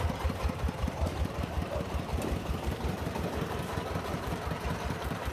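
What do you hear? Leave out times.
Single-cylinder diesel engine of a homemade three-wheeled công nông dump truck, running with a steady, evenly spaced chugging beat.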